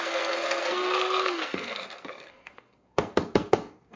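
Small electric blade spice grinder running on whole nutmeg and coriander seed: a steady motor hum that rises slightly in pitch about a second in, then cuts off and spins down. About five quick, sharp knocks follow near the end.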